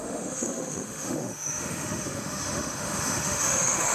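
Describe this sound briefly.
Miniature gas turbine of a radio-control model jet running on the ground: a loud steady rush with a high whine that slowly rises and falls in pitch several times as the throttle is worked.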